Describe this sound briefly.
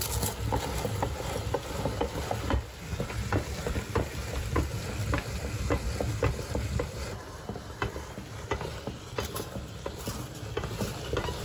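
Metal meat grinder crushing colored chocolate cones: a steady crunching and crackling as the auger breaks the pieces and forces them through the grinding plate.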